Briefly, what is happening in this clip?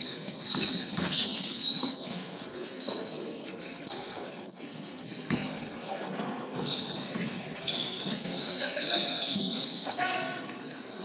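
Basketball sneakers squeaking on the court in many short, high chirps as players move, with a few faint voices in the gym.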